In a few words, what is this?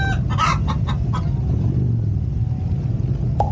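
rooster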